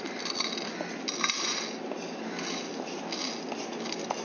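Freshly dry-roasted whole spices, mostly coriander seeds and peppercorns, being tipped out of a kadai onto a plate. Two short rushes of seeds sliding out come about half a second and one and a half seconds in, followed by scattered small clicks as stray seeds land on the plate.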